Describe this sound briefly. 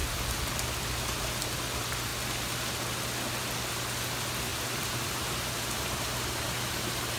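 Heavy rain falling steadily on a yard and wooden deck during a severe thunderstorm.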